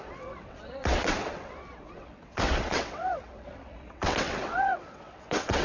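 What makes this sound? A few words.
fireworks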